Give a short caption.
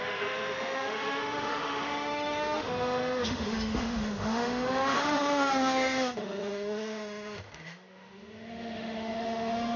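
Rally cars at full throttle passing one after another on a gravel stage, about three in turn. Each engine note climbs and drops in steps through the gear changes as it comes up, goes by and fades.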